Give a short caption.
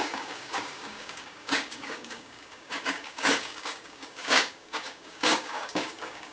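Craft knife slicing through corrugated cardboard: a run of irregular short rasping strokes, with the cardboard rustling and flexing as it is held and turned.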